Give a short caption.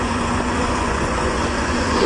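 Heavy truck diesel engine idling steadily, a constant low hum.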